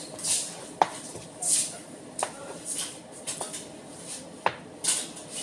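White plastic food tubs being handled as cheese is packed into them: about four sharp clicks and knocks, with short rustling swishes in between.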